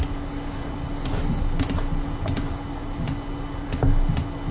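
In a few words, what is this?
computer keyboard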